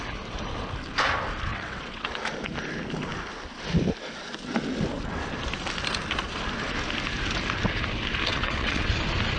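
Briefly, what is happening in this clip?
Mountain bike riding over a rough trail.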